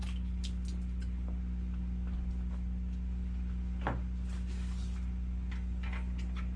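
Pressure washer's Loncin 14 hp petrol engine running steadily, with scattered clicks and knocks as hose quick-release fittings are handled and coupled to the machine.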